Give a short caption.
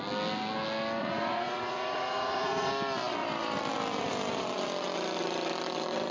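A 35cc NGH single-cylinder two-stroke petrol engine powers a radio-controlled Sbach 342 aerobatic plane in flight.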